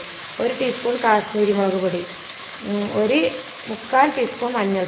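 Onion and tomato masala sizzling as it fries in oil in a pot, a steady hiss, with a woman's voice talking over it at intervals.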